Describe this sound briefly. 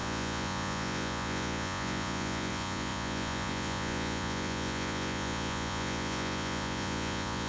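Small two-stroke brush cutter engine running at a steady idle.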